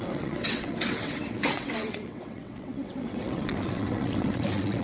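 A shopping cart rolling over a tiled supermarket floor, making a steady low rattle, with two brief rustling scrapes about a second and two seconds in.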